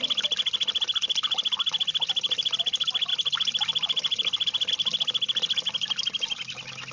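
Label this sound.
bird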